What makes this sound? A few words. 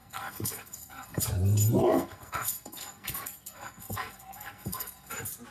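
dog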